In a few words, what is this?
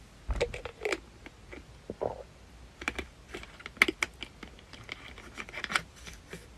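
bottle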